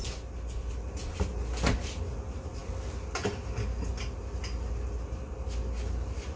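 Scattered faint clicks and knocks of things being handled in a kitchen, over a steady low hum.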